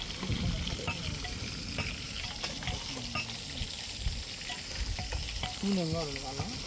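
Marinated chicken leg pieces deep-frying in hot oil: a steady sizzle with scattered pops and crackles.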